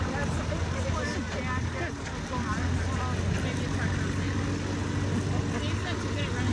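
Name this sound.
tractor engine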